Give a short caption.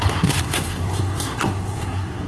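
Boards and other junk props being thrown down and knocking together.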